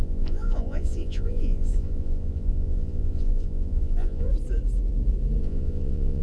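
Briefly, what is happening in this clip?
A car driving along a country road, heard from inside the cabin: a loud, steady low rumble of road and engine noise.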